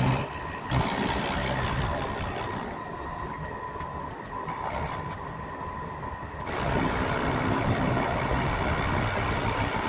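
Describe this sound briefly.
A metal-cutting machine tool running and cutting a flat into a band saw transmission housing.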